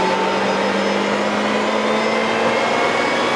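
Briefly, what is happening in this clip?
2007 Lotus Exige S's supercharged four-cylinder engine heard from inside the cabin at speed on track.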